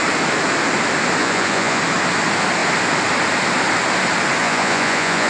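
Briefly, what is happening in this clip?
Steady rushing of flowing water, an even noise that neither swells nor breaks.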